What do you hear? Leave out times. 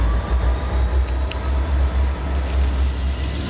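Train horn blowing a long chord-like blast.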